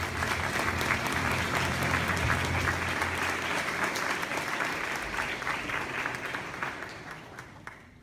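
Audience clapping, dense and steady, dying away about a second before the end.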